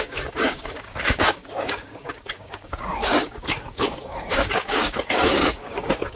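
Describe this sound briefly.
Close-miked slurping of ramen noodles.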